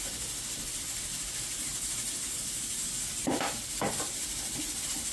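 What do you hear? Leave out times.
Steady hiss of steam escaping from a stovetop pressure cooker's weighted valve. A few sharp knocks and taps come over it.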